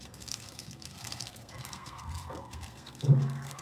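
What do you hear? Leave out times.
Foil chocolate wrapper crinkling as it is folded and twisted around a chocolate by hand.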